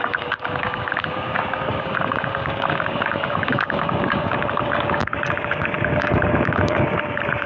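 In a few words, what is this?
electric dirt bike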